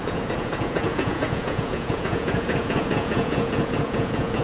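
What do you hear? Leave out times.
Diesel engines of excavators and dump trucks running at a construction dig.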